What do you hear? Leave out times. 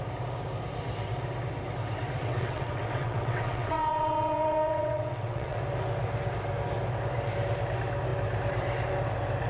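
EMD- and ALCO-engined diesel locomotives working hard as they haul a loaded grain train upgrade, their engine drone growing louder as they draw near.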